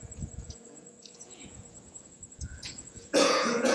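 A person coughs once, loudly, near the end.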